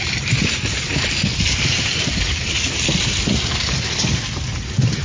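Soft, irregular thuds of walking, hooves and feet on grassy ground, over a steady high hiss.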